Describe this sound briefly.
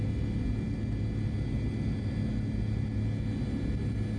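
The left rear-mounted turbofan of a McDonnell Douglas MD-88 (a Pratt & Whitney JT8D-200 series) running at taxi power, heard from a cabin seat beside it: a steady low drone with several constant whining tones over it. The jet is taxiing on this single engine.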